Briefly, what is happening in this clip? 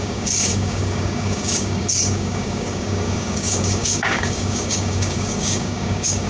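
Kitchen knife cutting ginger and garlic cloves on a plastic cutting board: scattered light taps of the blade on the board, irregularly spaced, over a low steady hum.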